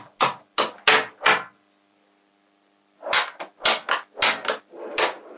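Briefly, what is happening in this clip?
Small magnetic balls snapping together in sharp clicks as strips of them are pressed into place, coming in irregular clusters with a few brief rattles of beads shifting and quiet gaps between.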